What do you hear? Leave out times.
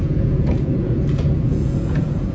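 Train running on the rails: a steady low rumble.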